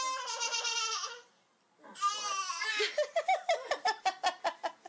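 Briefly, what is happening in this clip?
Toddler squealing and laughing: two long high squeals.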